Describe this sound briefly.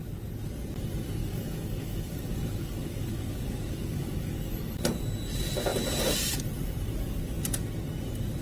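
Steady low rumble of mechanical-room equipment, with scattered scraping and tool-handling noises from work on a pneumatic receiver controller in a control panel.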